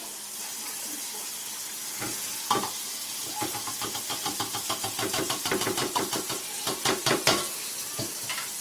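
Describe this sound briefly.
Kitchen faucet running into a stainless steel sink while ground beef is drained through a metal colander, with knocks and a run of metal clatter from the colander and pot.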